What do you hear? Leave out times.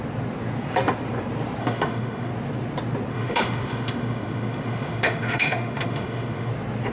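Irregular metallic clicks and clanks from hands working the spring-loaded release handle linkage of a chiropractic table's steel frame, in two busier runs, over a steady low hum.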